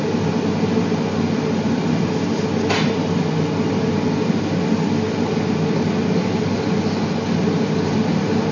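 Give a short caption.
Steady drone of kitchen equipment, with a few sharp knocks of a cooking utensil against a pot.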